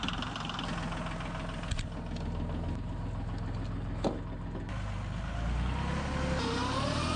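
John Deere loader tractor engine running at idle, with a sharp click about four seconds in. Near the end it revs higher as the tractor pulls away.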